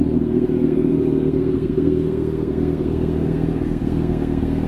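Kawasaki Ninja ZX-6R's inline-four engine idling steadily through an SC Project slip-on muffler, with no revving.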